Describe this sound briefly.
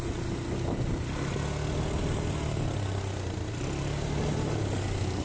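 ATV (quad bike) engine running steadily, its pitch rising and falling gently several times as the throttle changes.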